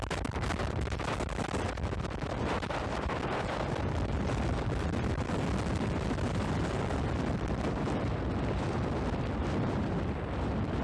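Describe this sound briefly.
Strong wind buffeting the microphone: a loud, steady rush, heaviest in the low end.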